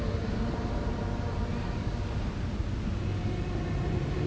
velbert, neviges, marienkirche - velbert, neviges, mariendom
collage of sounds recorded at and in the mariendom-neviges - opening of the main door, walk thru the cathedrale, sounds of people whispering, singing og a choir
project: :resonanzen - neanderland - soundmap nrw: social ambiences/ listen to the people - in & outdoor nearfield recordings, listen to the people